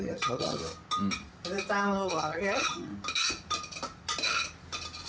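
A metal utensil scraping and clinking against a nonstick frying pan held tipped over a pot, a string of sharp clinks and knocks. A voice sounds briefly twice, near the start and about two seconds in.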